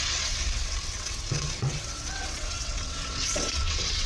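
Raw chicken pieces sizzling in hot oil and spice paste in a steel pot, being stir-fried briefly. A ladle scrapes through the pot with a few short knocks against it.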